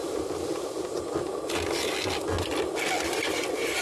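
A fork scraping and clicking irregularly in a takeout food container, starting about a third of the way in, over a steady hum inside a car cabin.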